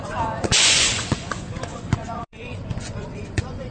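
A volleyball is being hit and bouncing on an outdoor hard court, giving several sharp knocks, with players' shouting voices. A short loud rush of noise comes about a second in, and a brief dropout near the middle.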